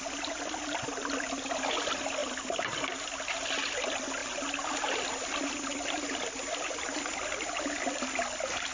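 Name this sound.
water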